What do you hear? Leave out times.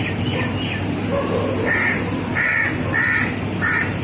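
A bird calling.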